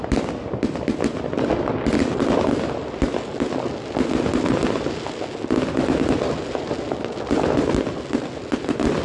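Fireworks rockets and aerial shells bursting overhead: a dense run of irregular bangs and crackles, several a second and often overlapping, over a continuous rumble of more distant fireworks.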